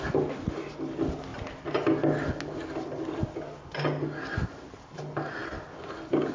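Hand tap turned with a tap wrench, cutting a thread for a boiler stay in the steel firebox plate. Metal-on-metal scraping comes in short, irregular strokes as the wrench is worked round and backed off, with an occasional sharp click.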